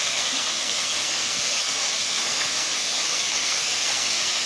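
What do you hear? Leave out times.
Small waterfall spilling off a rock ledge and splashing onto stones.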